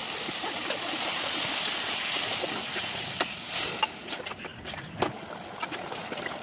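Spiced mutton sizzling as it fries in an aluminium pot, a steady hiss. About halfway through the hiss drops, and a ladle stirring the gravy knocks sharply against the pot a few times.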